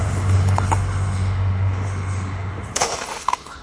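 Outdoor background with a steady low hum, two short high chirps about a second in, and a sharp click near three seconds in.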